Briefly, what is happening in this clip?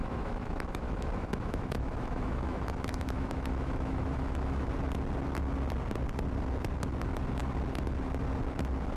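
Wind rushing over a helmet-mounted microphone over the steady drone of a TVS Apache RR 310's single-cylinder engine cruising at highway speed, with scattered sharp crackles.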